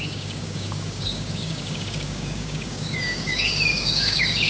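Background birdsong: several birds chirping and trilling, with a few sliding whistled notes about three seconds in, over a steady low hum.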